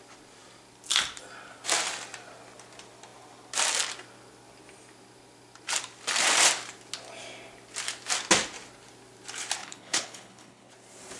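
Crumpled newspaper being handled, crinkling and rustling in irregular short bursts, with a sharper thump about eight and a half seconds in.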